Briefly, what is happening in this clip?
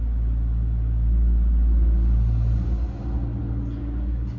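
A low, steady rumble with a hum, much like an engine heard through walls.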